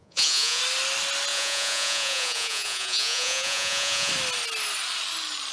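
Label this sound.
angle grinder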